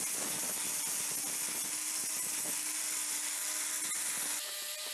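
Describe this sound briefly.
Angle grinder with an abrasive disc grinding the edge of a steel knife blank held in a vise: a loud, steady hissing grind over the motor's steady whine, with occasional knocks.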